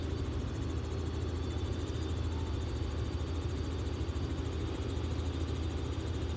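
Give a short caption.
Steady drone of a Robinson R44 Raven II helicopter in cruise, heard inside the cabin: a low, even hum from the main rotor and the Lycoming IO-540 six-cylinder piston engine, with a faint high whine above it.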